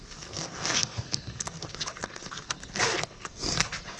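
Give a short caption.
Zipper on a soft-sided cooler bag being pulled open in several short, irregular rasps, with the bag's fabric rustling as the lid is handled.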